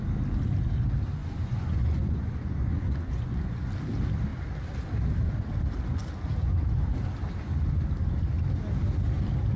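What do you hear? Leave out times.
Wind buffeting the microphone, a gusty low rumble, over the wash of lake water at the shore.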